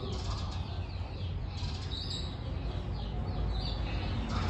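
Small birds chirping over and over, quick short falling chirps, over a steady low rumble.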